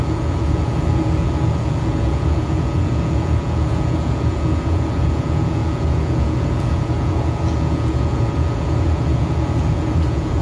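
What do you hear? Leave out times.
Floor-standing air conditioner running.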